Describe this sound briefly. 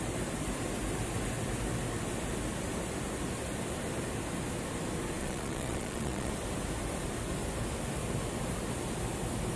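Steady, even rushing noise with a faint low hum underneath, unchanging throughout: railway platform ambience under a large station roof.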